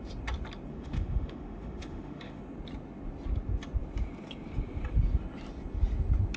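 Hands handling a 1/18 scale diecast model car: scattered light clicks and ticks as fingers grip and turn the body, with irregular low handling bumps.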